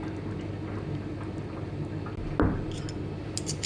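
Light wet handling of pickled pieces in a plastic tub of vinegar marinade, then a single knock about two-thirds of the way in as a ceramic bowl is set down on the cutting board, followed by a few light clicks.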